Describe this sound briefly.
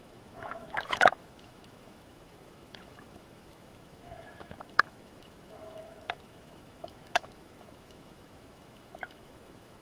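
Underwater sound picked up through a camera housing: scattered sharp clicks over a low background.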